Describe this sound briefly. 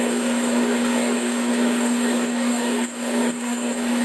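12-inch Atlas metal lathe running under power feed while a carbide-insert boring bar bores a blind hole in a hardened grade 8 steel bolt. A steady machine hum over the noise of the cut.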